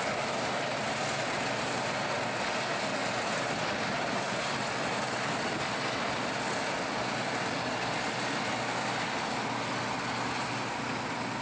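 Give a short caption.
Bizon Rekord Z058 combine harvester working in oats: its diesel engine and threshing machinery run with a steady drone that eases slightly as the machine moves away.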